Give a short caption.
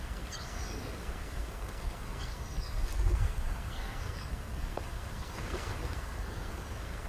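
Small waves lapping gently at seaweed-covered shore rocks.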